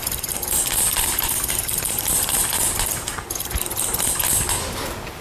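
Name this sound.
scissors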